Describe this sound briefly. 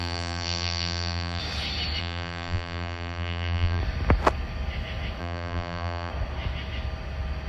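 Low, steady rumble of an approaching Norfolk Southern freight train led by EMD SD60E diesel locomotives, slowly growing louder.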